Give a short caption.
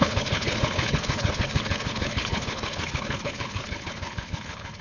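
Yoshida Type C 2.5 hp single-cylinder oil engine running at a steady idle with an even, regular beat.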